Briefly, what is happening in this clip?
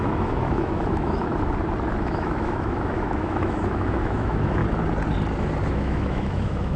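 Motor vehicle engine running close by, a low, even hum with street noise.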